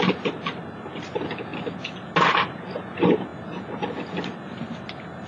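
Small handling noises on a craft table: faint rustles and taps as a card is moved across the desktop, with one short sharp clack about two seconds in.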